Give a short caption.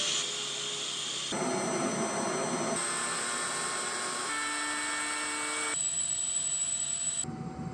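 Old Dyson upright vacuum cleaners running in a string of short clips, each a steady motor whine at its own pitch that changes abruptly at every cut.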